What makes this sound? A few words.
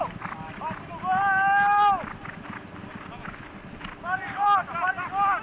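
shouting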